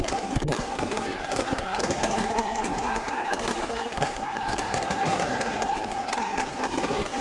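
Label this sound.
firecrackers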